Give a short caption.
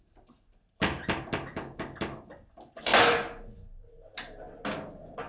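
Foosball table in play: sharp, irregular clacks and knocks of plastic figures striking the ball and rods banging against the table, in quick runs separated by short pauses.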